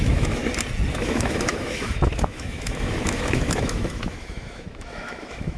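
Mountain bike rolling fast over a dirt trail: a rough low rumble of tyres and wind on the microphone, with many sharp rattling clicks from the bike. The rattle thins out and the sound gets quieter about four and a half seconds in.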